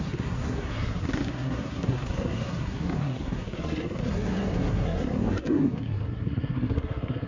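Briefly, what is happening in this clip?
KTM EXC 250 F four-stroke single-cylinder enduro motorcycle engine being ridden hard off-road, its pitch rising and falling again and again as the throttle opens and closes.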